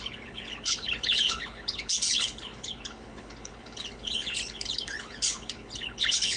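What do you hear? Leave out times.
Pet budgerigars chirping in quick, high runs of chatter, with short pauses between runs.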